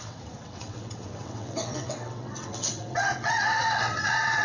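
A rooster crowing once, about three seconds in: a couple of short notes and then a longer held one, over a low steady hum. A few light clicks of small metal bike parts being handled come before it.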